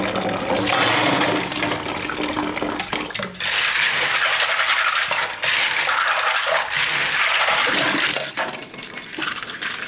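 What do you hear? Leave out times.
Tap water running into a metal pot of pressure-cooked freshwater snails, with the shells clicking and clinking as hands stir and rinse them.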